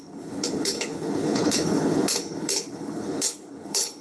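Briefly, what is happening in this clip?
Hand hammer striking a spring fuller on an anvil to fuller a red-hot 24 mm round steel bar.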